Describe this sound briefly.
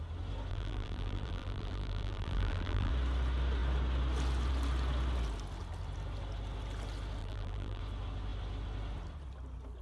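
Narrowboat's diesel engine running with a steady low beat.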